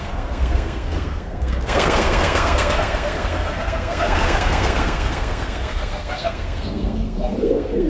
mooste, estonia, pidgeons in a abandoned farm building
Põlvamaa, Estonia, 23 April